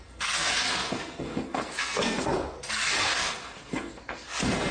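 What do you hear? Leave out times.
Shovel and broom scraping and scooping broken masonry rubble on a concrete floor.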